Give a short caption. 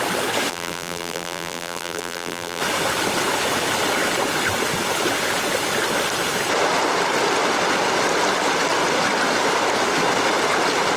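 Stream water flowing steadily.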